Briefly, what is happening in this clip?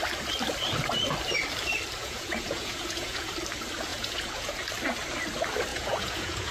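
A flock of ducks calling and shuffling.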